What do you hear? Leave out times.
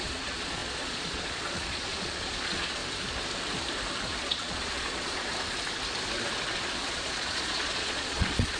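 Steady rush of water running and splashing into an ornamental koi pond.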